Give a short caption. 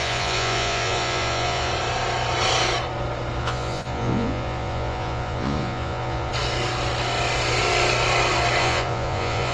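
A turning tool cutting a small spindle on a wood lathe, the hissing cut coming in five passes over a steady hum.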